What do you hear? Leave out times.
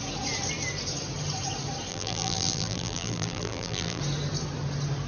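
A flock of rosy starlings chattering continuously, a dense stream of rapid high-pitched chirps and squeaks. A steady low hum runs underneath.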